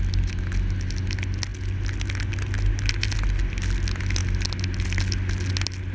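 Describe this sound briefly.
Car on a wet, snowy road heard from outside on its hood.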